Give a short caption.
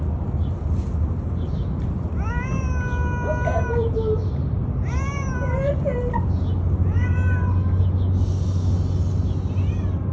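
A stray cat meowing repeatedly.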